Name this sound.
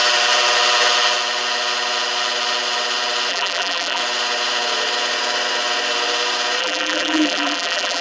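milling machine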